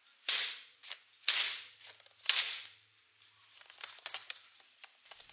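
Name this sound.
baking tray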